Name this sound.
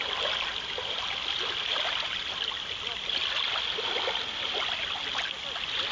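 waves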